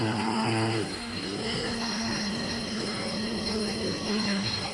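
A balsa RC model plane's motor and propeller running at high power while held for a hand launch: a steady buzzing drone with a thin high whine, its pitch settling slightly lower about a second in, falling away shortly before the end.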